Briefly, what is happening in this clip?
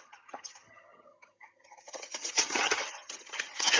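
Close-miked crunching of a frozen berry ice bar being bitten and chewed. It starts quietly.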